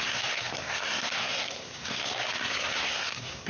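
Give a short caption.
Rubber-gloved hand mixing wet kimchi filling of shredded vegetables and greens in red pepper seasoning in a stainless steel bowl: a wet, squishing rustle in repeated strokes with brief pauses between, and now and then a sharp click.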